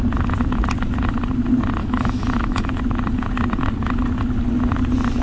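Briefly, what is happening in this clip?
Steady low rumble of wind and road vibration picked up by a bicycle-mounted action camera while riding on a sealed road, with a constant hum and many small rattling ticks.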